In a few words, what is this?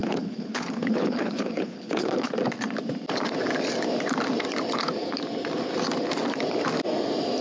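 pouring water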